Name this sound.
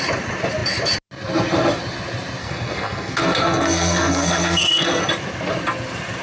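excavator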